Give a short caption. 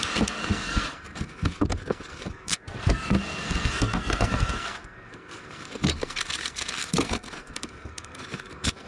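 MIG welder laying a run of short tack welds on thin sheet steel, each a brief crackle with pauses between. The old steel is thinner with rust than expected, so some tacks blow through it.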